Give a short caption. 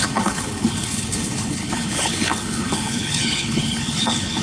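Young macaques scuffling over dry leaves and grabbing at the fabric of a large umbrella: rustling with a few sharp taps and knocks.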